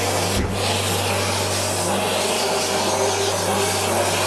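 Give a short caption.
Spindle of a homemade CNC router milling a relief into a wooden board, the bit cutting through the wood over a steady motor hum.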